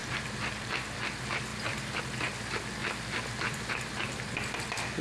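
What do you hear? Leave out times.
Mushroom and garlic sauce sizzling and crackling in a nonstick skillet over the heat, with a wooden spoon stirring through it. The sizzle is a steady hiss broken by frequent sharp pops.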